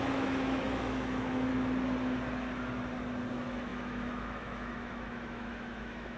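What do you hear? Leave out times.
Road traffic on a wide city street.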